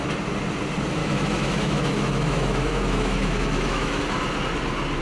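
A steady low machine hum that swells a little through the middle.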